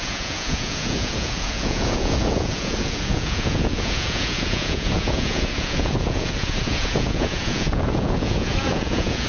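Wind buffeting the microphone in heavy gusts over a steady rushing roar of water and rain.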